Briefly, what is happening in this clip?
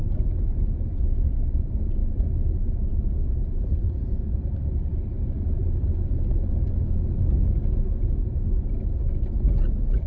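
Steady low rumble of a 4x4 driving through deep snow, heard from inside its cabin, with a few faint clicks and rattles scattered through.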